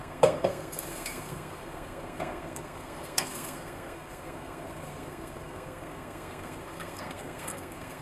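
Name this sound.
pouring milk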